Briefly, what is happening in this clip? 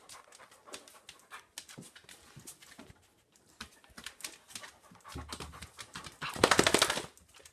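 Excited dog panting close to the microphone, with scattered light clicks and scuffs.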